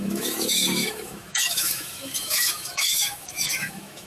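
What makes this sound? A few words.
charcoal raking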